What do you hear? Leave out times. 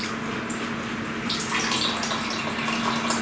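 Wet string mop being worked in a plastic bucket.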